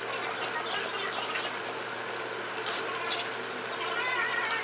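Pot of shrimp caldo simmering on the stove: a quiet, steady bubbling of the broth with a few soft pops.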